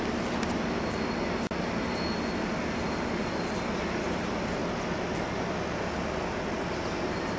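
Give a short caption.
Distant log-carrying freight train passing, heard as a steady low rumble.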